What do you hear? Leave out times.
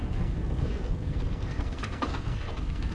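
Wind buffeting the microphone of a camera riding on a mountain bike at race pace, with frequent clicks and rattles from the bike on the trail.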